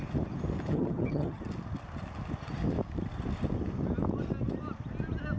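Pedal-powered rover crossing rough, rocky ground: a dense rumble of its wheels on gravel and rock, with irregular knocks and rattles from the frame.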